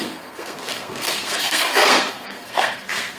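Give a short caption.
A cardboard box being cut open with a knife: the blade scrapes and saws through the packing tape and cardboard, and the flaps rub and scrape as they are pulled apart.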